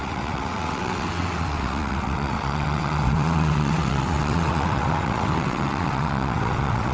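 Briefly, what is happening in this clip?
Road traffic passing: tyre and engine noise of cars, with one vehicle passing close.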